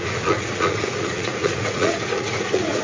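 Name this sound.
frying food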